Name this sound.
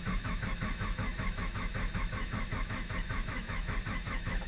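engine cranking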